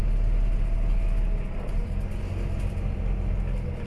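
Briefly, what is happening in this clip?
Diesel city bus engine idling while stopped.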